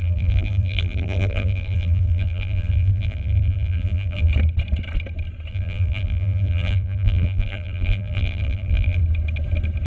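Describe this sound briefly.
Mountain bike ridden over a rough frozen forest trail, heard from a handlebar-mounted camera: a heavy, steady wind rumble on the microphone, with tyre noise and frequent knocks and rattles from the bike over bumps.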